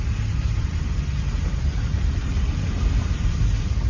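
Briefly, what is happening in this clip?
Vehicle driving along a wet, muddy dirt road, heard from inside the cab: a steady low rumble of engine and tyres.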